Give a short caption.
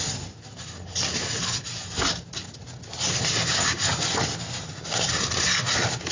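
Paper pages of a thick illustration book being turned one after another.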